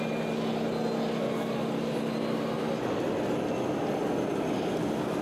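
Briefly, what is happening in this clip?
Steady engine-like drone from radio-controlled scale trucks over the busy noise of an exhibition hall.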